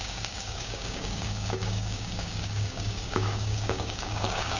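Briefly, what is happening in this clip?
Chopped onions sizzling as they are spooned into hot mustard oil in a kadhai, with a few sharp clicks of the spoon against the pan.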